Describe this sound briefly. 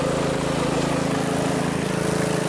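1969 Chevrolet Malibu's engine running steadily at a low, even speed, its pitch shifting slightly now and then.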